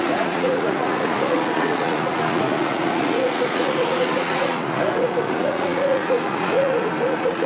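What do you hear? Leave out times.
A field of NASCAR race trucks running at racing speed together around a short oval, a steady, dense, continuous engine noise with no break.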